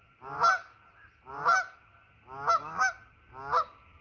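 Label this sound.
goose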